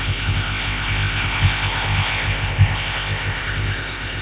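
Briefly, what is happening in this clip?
Triumph Tiger motorcycle's three-cylinder engine running at a steady cruise, mixed with a constant rush of wind over the microphone.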